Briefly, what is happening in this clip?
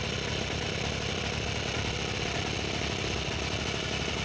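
O.S. FS-26S-CX single-cylinder four-stroke glow engine of a 1/12-scale live diesel locomotive idling steadily at about 5,000 rpm, throttled down.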